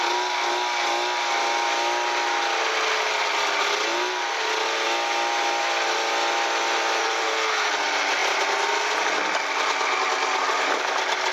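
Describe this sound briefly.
Snowmobile engine running under way, its pitch rising and falling with the throttle, over a steady hiss of wind and track noise.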